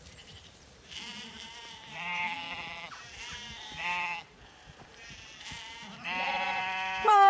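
Zwartbles sheep bleating: several wavering bleats, some overlapping, with the loudest a short, falling-pitched one near the end.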